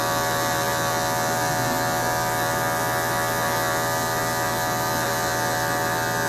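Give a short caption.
Cordless hair clipper running steadily with an even electric hum as it trims a fade.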